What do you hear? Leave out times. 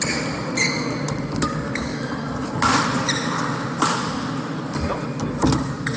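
Badminton rally: rackets striking the shuttlecock again and again, with short squeaks of shoes on the court floor between the hits.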